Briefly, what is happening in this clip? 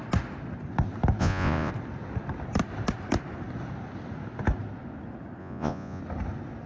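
Aerial fireworks shells of a professional display bursting in an irregular barrage of sharp bangs.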